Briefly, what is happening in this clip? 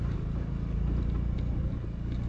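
Motorcycle engine running steadily on the move.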